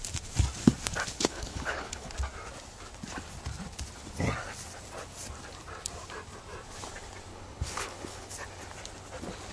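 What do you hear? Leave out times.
Dogs panting and scuffling at a wire-mesh fence, with short knocks and thumps.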